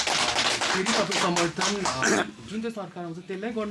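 A man speaking at close range into the microphones. His words were not transcribed, likely because he is talking in a local language. He speaks loudly for the first two and a half seconds, then more quietly.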